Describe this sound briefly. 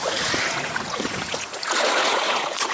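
Paddle strokes splashing in the water from an inflatable packraft, with water washing along the hull and short knocks of the paddle and gear on the raft.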